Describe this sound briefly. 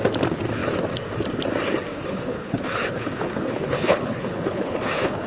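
A person army-crawling across stone paving.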